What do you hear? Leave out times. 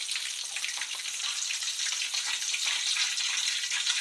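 Hot oil sizzling steadily around a whole chicken deep-frying in a pan.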